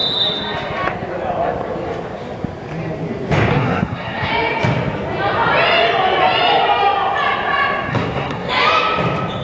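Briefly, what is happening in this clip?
Many voices of spectators and players shouting and cheering in an echoing gymnasium during a volleyball rally.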